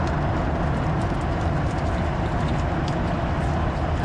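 Steady, deep cabin noise of a Boeing 737-800 in flight: engine and airflow rumble, unchanging throughout.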